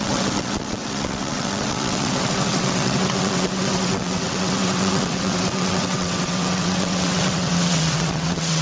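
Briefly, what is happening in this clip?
Ski tow boat's engine running steadily at towing speed, heard from aboard, with water rushing past the hull and wind on the microphone.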